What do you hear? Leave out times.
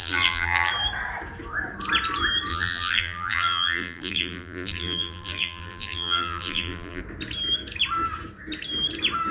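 Flowerpecker calls used as a trapping decoy.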